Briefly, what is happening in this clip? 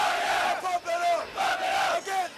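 A platoon of male Marine recruits shouting a chant in unison, a dense mass of voices in a steady pulsing rhythm. It opens with a long falling yell.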